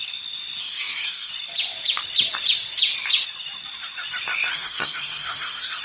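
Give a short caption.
Outdoor nature ambience: a steady, pulsing chorus of insects with birds calling.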